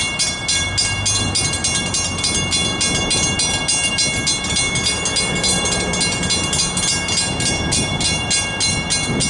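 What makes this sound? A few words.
crossing bell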